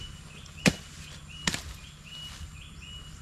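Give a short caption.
Bolo (itak) blade, made from an old chainsaw guide bar, chopping brush.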